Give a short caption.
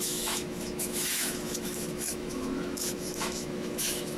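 Cardboard pieces being handled, rubbed and shifted, giving faint scattered scrapes and rustles.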